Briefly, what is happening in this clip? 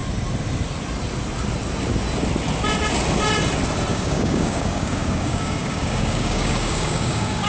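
Road traffic with trucks passing close by: a steady engine and tyre rumble.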